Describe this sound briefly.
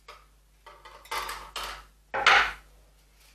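Handling noises from a coil of bonsai wire and tools knocking and rubbing on a table. They come in a few short bursts.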